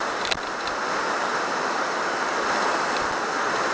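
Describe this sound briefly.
Fast river rapids rushing steadily.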